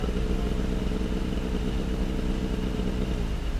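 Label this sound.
snowmobile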